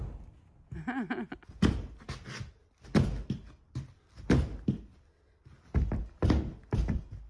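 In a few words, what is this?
knocking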